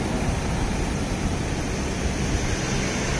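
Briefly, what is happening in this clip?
Steady city street noise: road traffic as a continuous hum and hiss, with no separate events standing out.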